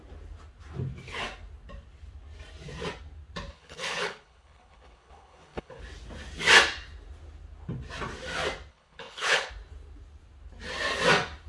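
Steel drywall knife scraping wet joint compound across the wall, about seven separate strokes, the loudest about seven seconds in.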